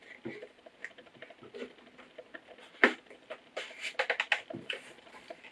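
Bushcraft knife being pushed into a stiff leather sheath and handled: soft leather rubbing and light clicks, with one sharp click about three seconds in and a quick run of clicks around four seconds in.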